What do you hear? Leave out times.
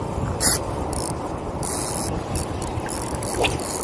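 Fishing reel clicking in short high-pitched bursts, about a dozen of them, over a steady low background rumble.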